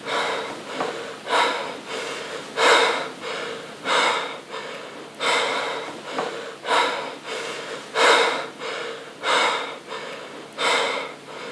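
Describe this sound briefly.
A young man breathing heavily and hard through an open mouth, loud gasping breaths in and out.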